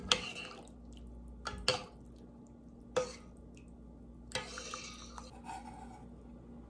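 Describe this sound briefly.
A metal spoon scrapes and knocks against a glass mixing bowl and an enameled cast-iron Dutch oven as cooked vegetables are spooned into the pot.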